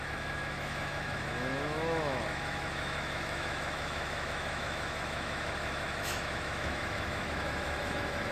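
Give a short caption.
Tenryu Hamanako Railroad TH2100 single-car diesel railcar pulling in alongside the platform.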